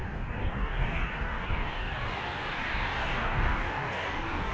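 Boeing 767-300ER's twin GE CF6-80C2 turbofan engines at takeoff thrust as the airliner lifts off and climbs out: a steady, loud rush of jet noise that builds slightly toward the end.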